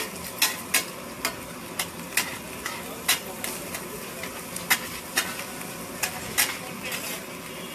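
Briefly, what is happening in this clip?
A metal spatula clanking against a hot griddle while food sizzles on it, typical of street-stall frying.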